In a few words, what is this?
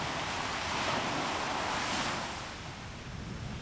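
surf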